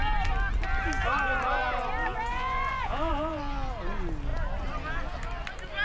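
Several people shouting and calling out at once from the sidelines of a youth soccer match, voices overlapping, with some long drawn-out calls.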